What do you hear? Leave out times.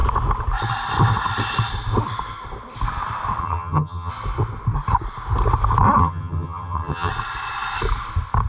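Scuba diver breathing through a regulator.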